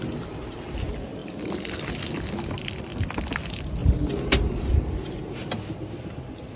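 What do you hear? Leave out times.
Water pouring and splashing from an opened outdoor spigot onto the ground as a newly pressurized water line is first run, with a few sharp clicks.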